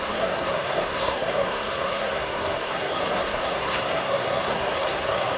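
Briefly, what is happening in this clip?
Steady whooshing background noise like a running fan.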